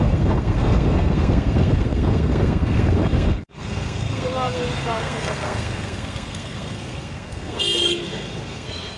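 Wind rushing over the microphone and road traffic, heard from a moving motorbike, cutting off abruptly about three seconds in. Then quieter street traffic noise with a short vehicle horn blast near the end.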